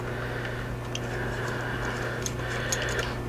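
A few light metallic ticks and clicks as the cap is fitted and threaded back onto a rebuildable vape atomizer, over a steady low hum.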